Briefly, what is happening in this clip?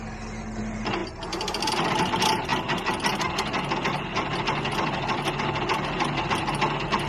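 Gehl 2365 mower conditioner run on a John Deere tractor's PTO.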